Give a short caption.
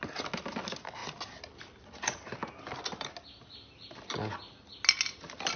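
Clear plastic packaging bag crinkling and rustling as it is handled and opened, in irregular crackles, with some handling of the cardboard box.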